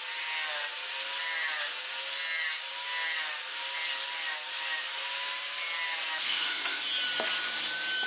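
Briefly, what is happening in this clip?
Wood lathe cutting a bamboo blank, the motor's whine wavering in pitch as the tool bites.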